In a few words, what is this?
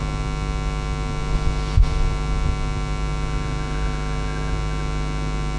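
mains hum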